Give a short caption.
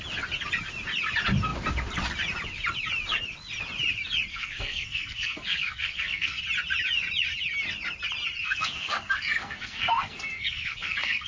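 A crowd of young chicks peeping continuously in rapid, high-pitched chirps.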